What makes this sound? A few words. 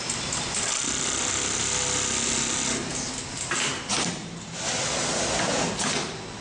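sewing machine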